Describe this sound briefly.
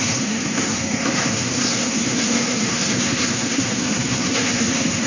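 Chicken and red onion rings sizzling in a frying pan as they are stirred, a steady hiss over a steady low hum.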